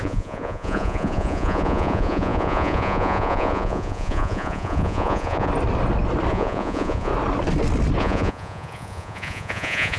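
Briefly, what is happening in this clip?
Mountain bike rolling over rock and a dirt trail: tyres crunching on the ground, with scattered knocks and rattles from the bike.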